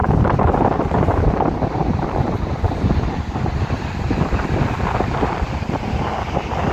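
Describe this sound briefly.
Wind buffeting the microphone in uneven gusts.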